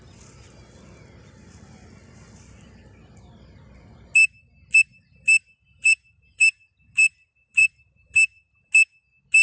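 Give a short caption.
Pen-cap whistle blown through cupped hands, imitating a grey francolin (teetar) call.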